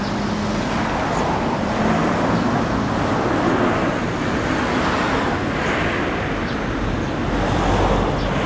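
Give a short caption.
Motor vehicles running and road traffic passing, swelling and fading several times.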